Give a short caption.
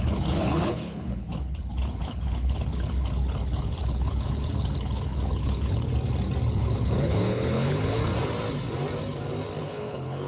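Drag car doing a burnout, its engine running hard at high revs.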